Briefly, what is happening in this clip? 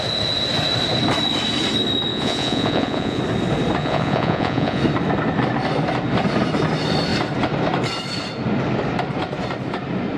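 Class 37 diesel locomotive with its English Electric V12 engine running under power as it hauls coaches past.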